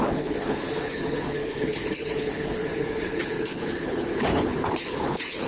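Rebar bending machine running with a steady motor hum while its turntable bends a bundle of steel bars. A heavy knock comes about four and a half seconds in, followed by a run of sharp metal clanks near the end.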